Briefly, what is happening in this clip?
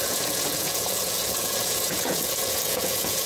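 Ground onion-cashew masala paste sizzling steadily in hot oil in a kadhai.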